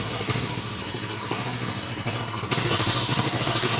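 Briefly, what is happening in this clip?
A motor running steadily with a low hum.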